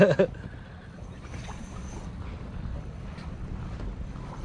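A short shouted exclamation right at the start, then a steady low rumble of wind on the microphone.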